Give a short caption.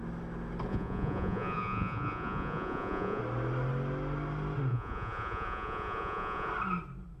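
Car engine revving up and down hard during a burnout, with the spinning tyres squealing.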